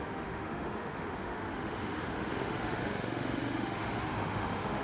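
City street traffic: cars and a motorcycle passing on the road, a steady rumble of engines and tyres. It swells as a vehicle passes close about two and a half to three and a half seconds in.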